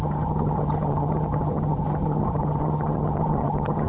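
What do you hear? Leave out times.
Small inflatable boat's engine running steadily under way on the water, with heavy wind rumble on the microphone.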